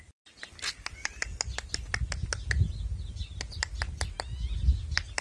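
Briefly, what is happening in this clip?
Small birds chirping faintly on and off. Under them, low rumbling noise comes in two stretches, the first carrying a quick run of sharp clicks.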